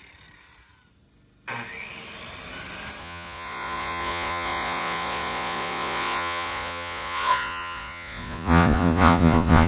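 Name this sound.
circular saw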